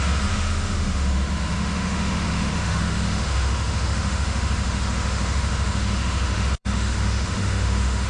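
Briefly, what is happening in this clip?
Royal Enfield Super Meteor 650's parallel-twin engine idling steadily just after a tappet (valve clearance) adjustment and new gasket. The tappet ticking is now barely there.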